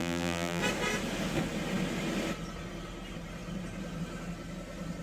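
Road traffic on a wet road: a steady rush of car and tyre noise, with a short horn toot about a second in. The noise drops off suddenly about two and a half seconds in.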